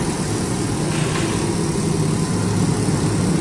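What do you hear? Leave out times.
Amplified bicycle wheel spun by hand, giving a steady, low, engine-like mechanical drone.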